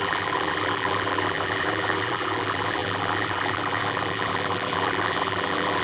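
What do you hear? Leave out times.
Heavy diesel engines of snowblower wheel loaders running steadily: a constant, unbroken machine hum.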